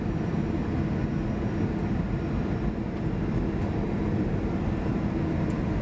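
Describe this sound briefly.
Steady cabin noise inside an Airbus A320 on final approach: engine and airflow rumble with a constant low hum.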